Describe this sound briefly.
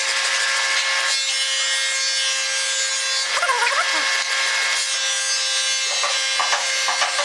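Hand saw cutting across a small pine block, a steady high rasp of the blade stroking through the wood.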